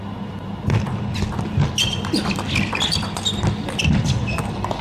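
Table tennis serve and rally: a sharp click about half a second in, then a fast run of clicks as the plastic ball strikes the rackets and the table.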